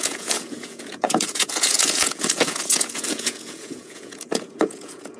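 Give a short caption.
Plastic bubble wrap being pulled off a package and crumpled by hand.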